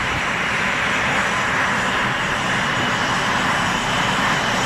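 Jet aircraft engine running steadily, an even rushing noise with a faint low hum underneath.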